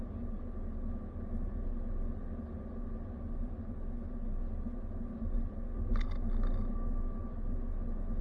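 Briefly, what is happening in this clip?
Car driving at steady speed, heard from inside the cabin: a steady low rumble of engine and tyres on the road.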